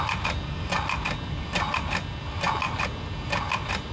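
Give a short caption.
Model Trevithick dredging steam engine running on live steam.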